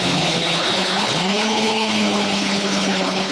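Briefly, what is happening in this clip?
Chainsaw engine running at high revs while cutting wood.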